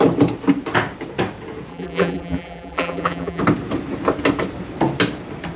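Socket wrench on a long extension working an engine mount bolt: irregular metallic clicks and knocks, a few every second.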